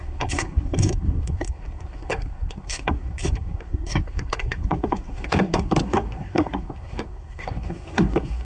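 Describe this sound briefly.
Irregular metallic clicks and clinks of bolts and hand tools being handled as the bolts are started by hand.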